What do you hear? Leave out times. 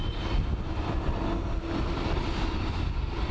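Freight train of tank cars and covered hoppers rolling past, steel wheels clicking over the rail joints.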